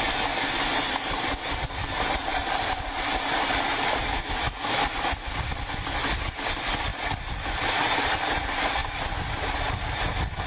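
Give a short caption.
Steel flanged train wheel rolling along the rail at speed: a loud, steady rolling noise.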